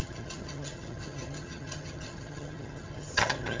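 Wooden pepper mill twisted by hand over a metal bowl, grinding peppercorns with faint, irregular crackling clicks. Under it is a steady low hum.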